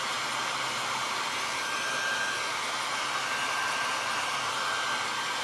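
Conair handheld hair dryer running steadily on its low setting, a constant rush of blown air with a thin high whine held throughout.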